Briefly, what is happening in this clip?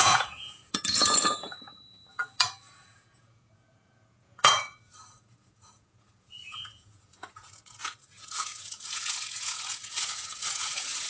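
Steel pipe used as a drift to drive a ball bearing onto a Honda Beat crankshaft.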